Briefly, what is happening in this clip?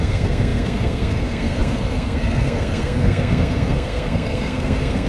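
Steady low rumble of wind buffeting the microphone on a moving bicycle, mixed with tyre noise on an asphalt cycle path.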